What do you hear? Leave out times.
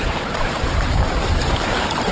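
Small sea waves washing and lapping against rocks.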